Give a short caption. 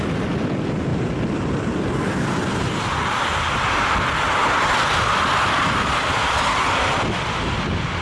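Boeing 737 jet engines running on the runway: a steady, loud rushing roar with a low rumble beneath, swelling and easing several times.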